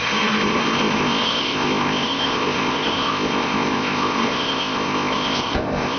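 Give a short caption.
Bathtub faucet running full into a filling tub, a loud steady gush of water.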